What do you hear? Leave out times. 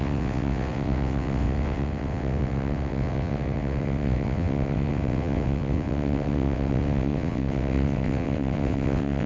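Autorack freight cars of a slow-moving train rolling past.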